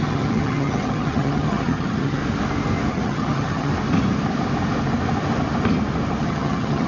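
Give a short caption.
Heavy diesel engines of several dump trucks and a bulldozer running together, a steady mixed drone of earthmoving machinery.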